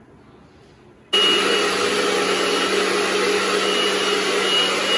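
Portable carpet spot cleaner running, its hose tool suctioning a puppy's accident out of a rug. It is a steady whirring hum with a high whine, and it starts abruptly about a second in after quiet room tone.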